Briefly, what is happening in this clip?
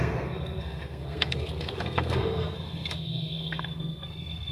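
Scattered light clicks and taps as the gold-coloured parts of an electric Kalash puja lamp are handled and fitted together, over a steady low hum.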